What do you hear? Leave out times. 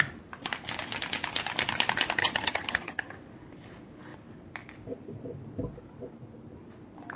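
Small dauber-topped bottle of Distress Stain shaken hard in two bursts, a fast rattling clatter.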